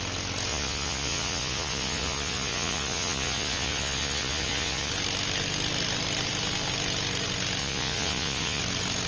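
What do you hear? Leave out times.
Tractor diesel engines running steadily, as in a tractor tug-of-war where the machines pull against each other under load. The engine note drifts slightly in pitch without stopping or changing much.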